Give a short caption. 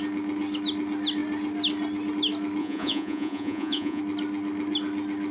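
Baby chicks peeping.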